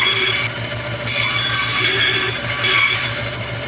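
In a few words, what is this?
scroll saw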